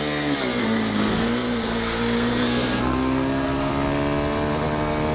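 Single-cylinder four-stroke dirt bike engines under way. First a KTM 450 EXC, whose note dips and then holds steady. About two and a half seconds in, the sound cuts to a Yamaha WR400F, whose note climbs slowly and then drops near the end.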